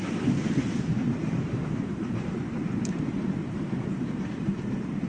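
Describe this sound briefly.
Steam locomotive and its train of carriages passing close by on the track.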